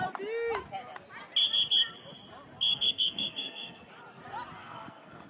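Referee's whistle blown twice, about a second apart: a short blast, then a longer warbling blast.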